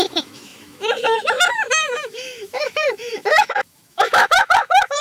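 High-pitched laughter: a string of rising-and-falling 'ha' syllables, a short break about three and a half seconds in, then a faster burst of laughing.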